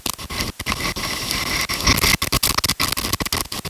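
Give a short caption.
Wind-driven typhoon rain pattering and scraping on the camera housing, with uneven gusty noise on the microphone.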